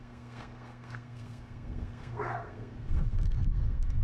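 Loud low rumbling handling noise as the camera is picked up and moved close, starting about three seconds in, after a quiet stretch with a faint steady hum and one short vocal sound about halfway through.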